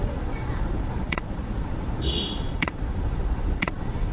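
Three sharp, short computer mouse clicks at uneven intervals over a low steady background hum.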